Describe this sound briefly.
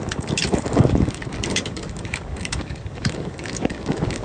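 Hands working cables and plastic parts loose from a wall-mounted TV bracket: an irregular run of rustles, scrapes and small clicks.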